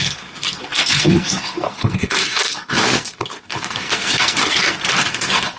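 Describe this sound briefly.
Large green onions being prepared by hand. First comes the soft tearing and rustling of their papery outer skin being peeled off.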